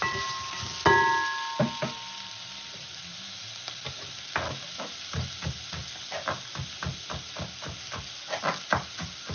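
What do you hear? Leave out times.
Sliced onion and carrot strips sizzling steadily in an aluminium pot.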